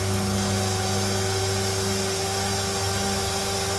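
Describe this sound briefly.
Abrasive deburring wheel on an automated spindle running against the teeth of a helicopter ring gear as the gear turns. A steady hiss of abrasion sits over a low machine hum.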